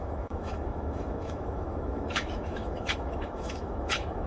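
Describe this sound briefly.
A few short, sharp clicks and clinks of camp gear being handled.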